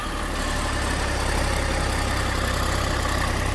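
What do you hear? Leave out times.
Caterpillar C12 inline-six diesel engine idling steadily.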